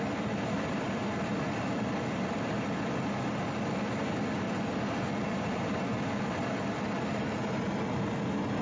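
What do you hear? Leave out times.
Homemade venturi propane forge burner, its jet made from a 0.8 mm welding nozzle, running with a steady roar as its blue flame plays on a steel rod.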